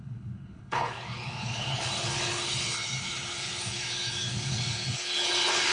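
DeWalt compound miter saw with an 80-tooth blade starting about half a second in, its motor whine rising as it spins up and then running steadily. Near the end the blade cuts through 2-inch PVC pipe, the loudest part.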